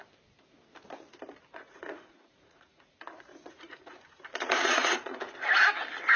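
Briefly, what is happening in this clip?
Plastic See 'n Say toy being worked by hand: faint clicks as its pointer is turned.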